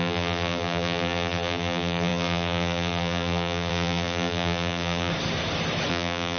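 C6151 lathe running at steady speed, its spindle and gearbox giving an even mechanical hum with a faint steady whine.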